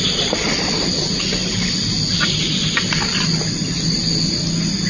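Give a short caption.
Steady high-pitched chorus of insects.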